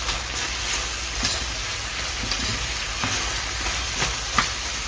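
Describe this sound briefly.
Sliced pork, onions and shishito peppers sizzling in a stainless steel frying pan as they are stir-fried, with a steady hiss and frequent sharp clicks as the food is stirred with a wooden spatula.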